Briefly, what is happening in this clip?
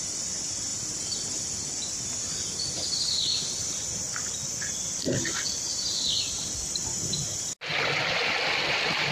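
Steady high-pitched chorus of insects over a rice paddy.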